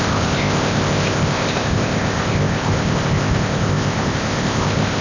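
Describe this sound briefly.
River water rushing over rock slabs in rapids and small cascades.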